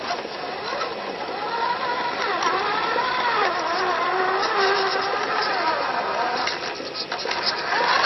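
Electric motor and gear drivetrain of an RC4WD scale Jeep Wrangler rock crawler whining, its pitch wavering up and down with the throttle and growing louder as it nears. A few short clicks near the end.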